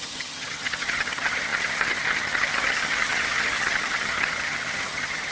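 Large crowd applauding on an old, crackly 1942 recording: the clapping swells about half a second in and slowly dies away toward the end, over a steady low hum.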